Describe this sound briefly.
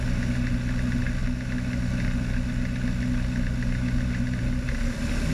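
RANS S7 Courier floatplane's engine running at low power as it taxis on the water after landing, a steady engine note with the slow-turning propeller.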